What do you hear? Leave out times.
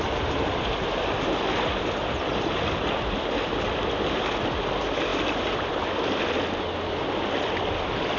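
River current rushing steadily, an even noise of fast-flowing water.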